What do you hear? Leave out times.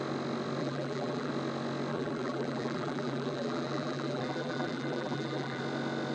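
A steady hum with a few faint high tones running over it, heard inside a stopped car's cabin.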